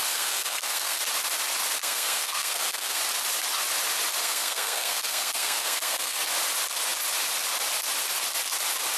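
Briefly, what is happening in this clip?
Light rain falling: a steady hiss with scattered sharp taps of single drops.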